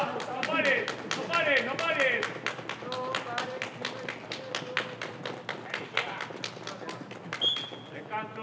Soundscapes > Urban
Entrenamiento Valparaiso
Vocal sound of the voice and whistle of a sports coach. On the back we can hear people running for a short span of time.
America, Chile, field, recording, South, sports, training, Valparaiso